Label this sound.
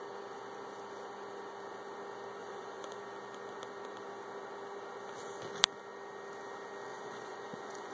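3D printer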